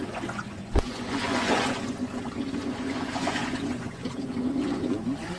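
Water splashing and sloshing, with the steady hum of a small watercraft engine running on the lake, its pitch wavering up and down. One sharp click about a second in.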